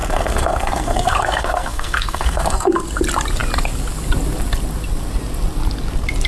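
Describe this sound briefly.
Cola pouring and dripping off a block of frozen cola ice into a plastic bowl of cola, a dense crackle of small drips and splashes.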